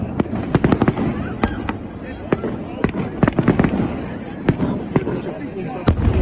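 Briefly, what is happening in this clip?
Aerial fireworks bursting overhead.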